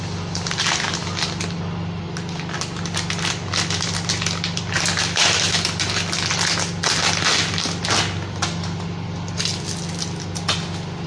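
Plastic packaging crinkling and rustling as a switch-and-socket plate is unwrapped by hand, loudest around the middle, over a steady low hum.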